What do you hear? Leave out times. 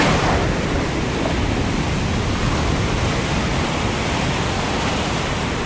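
Thunderstorm: a steady rushing of wind and rain, broken by about a dozen sharp thunder cracks.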